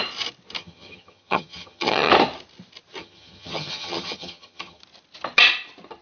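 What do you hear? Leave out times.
Irregular metal clunks, scrapes and clicks from the shift fork, selector and sleeve of an opened-up NP208 chain-drive transfer case being forced by hand toward a shift. It resists because the other half of the case is off and nothing holds the mechanism solid.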